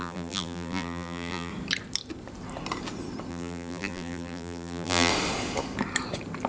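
Close-miked eating sounds: wet chewing with many small lip smacks and clicks as two people eat. About five seconds in there is a short hiss of breath.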